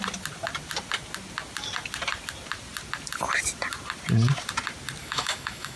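A rapid, irregular run of light, sharp clicks, several a second, with a short low hum of a voice about four and a half seconds in.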